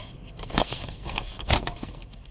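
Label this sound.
paper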